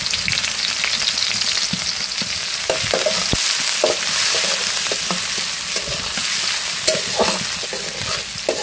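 Sliced onions and whole spices sizzling in hot oil in a metal kadai, stirred with a metal spatula that clicks and scrapes against the pan now and then. The sizzle cuts off abruptly near the end.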